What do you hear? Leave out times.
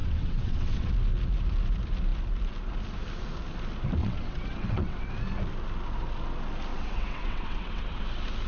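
A car driving, heard from inside the cabin.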